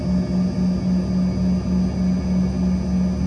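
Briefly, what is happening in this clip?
Embraer E135's Rolls-Royce AE 3007 turbofan running at low taxi power, heard from inside the cabin beside the engine.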